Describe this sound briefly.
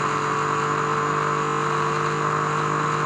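Two small mirror-mounted speakers humming steadily as a function generator drives them with low test tones, over a steady hiss.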